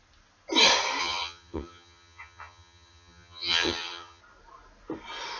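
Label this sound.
breathing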